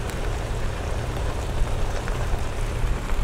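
Smash burger patties and buns sizzling steadily on a hot Blackstone flat-top griddle, with a few small pops of fat.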